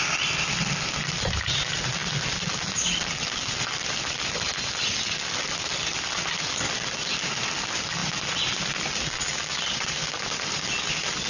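A dog eating chunks of beef from a bowl: irregular small clicks and smacks of chewing, with a soft knock about one and a half seconds in.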